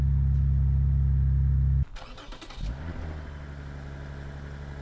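A 2006 Lexus IS350's V6 engine running at a loud, steady idle through a freshly fitted exhaust, on its first startup to check for leaks. About one and a half seconds in, the sound drops abruptly to a quieter, rougher engine sound, with a short burst of noise.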